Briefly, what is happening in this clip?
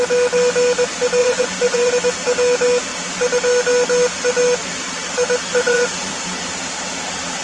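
Morse code (CW) on 20 meters from a CW Flea QRP transceiver: one steady mid-pitched tone keyed in dots and dashes over band hiss.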